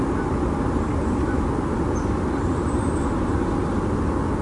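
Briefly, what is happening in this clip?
Steady low outdoor rumble of background noise.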